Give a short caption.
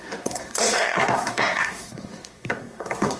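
Sealed cardboard card boxes being cut open and handled: a box cutter slitting the seal and wrapping, amid irregular clicks, scrapes, rustling and light knocks of boxes on a glass tabletop.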